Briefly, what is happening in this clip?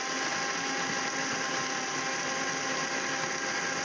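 Electric countertop blender running steadily, puréeing a thick orange mixture.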